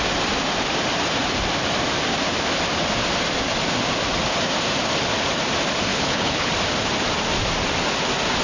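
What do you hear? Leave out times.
Waterfall rushing steadily, a constant dense hiss of falling water.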